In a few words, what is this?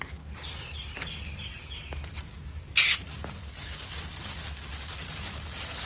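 birds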